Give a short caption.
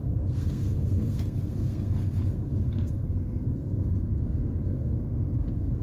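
Steady low rumble of a car's engine and tyres heard inside the cabin while driving slowly.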